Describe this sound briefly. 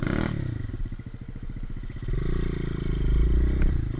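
A 125cc single-cylinder pit bike engine being ridden hard, revving up and falling back over and over as the throttle is opened and closed.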